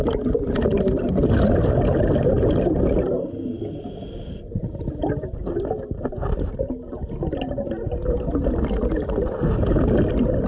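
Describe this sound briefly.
Scuba diver breathing underwater through a regulator.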